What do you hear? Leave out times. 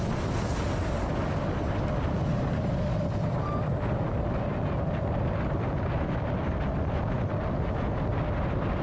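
Heavy wind buffeting an action camera's microphone on a fast downhill bicycle ride, a steady rushing noise with a steady tone running under it.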